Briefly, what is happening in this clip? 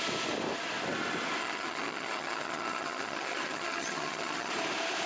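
Tractor-mounted McConnel circular-saw branch cutter running with its saw blades spinning and cutting into branches, over the steady running of the New Holland tractor's engine.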